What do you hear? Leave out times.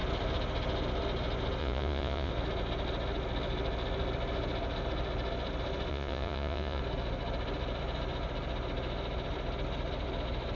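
New Holland L85 tractor's turbo-diesel engine running steadily under load while driving a PTO snowblower through wet, heavy snow.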